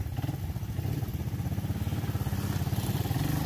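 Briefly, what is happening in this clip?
Honda three-wheeler engines running and revving, the pitch rising and falling again and again as the machines are ridden up a dirt bank.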